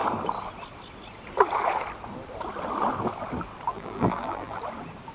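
Kayak paddle strokes swishing through the water, about one every second and a half, with two sharp knocks.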